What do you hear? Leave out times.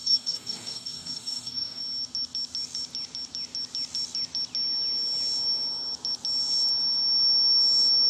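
Laser level receiver beeping as it is slid along a post to find the beam: rapid, evenly spaced high beeps.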